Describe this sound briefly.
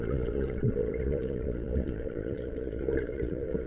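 Muffled underwater sound picked up by a camera held below the surface while snorkeling: a steady low drone with water noise, scattered clicks and a few bubbling moments.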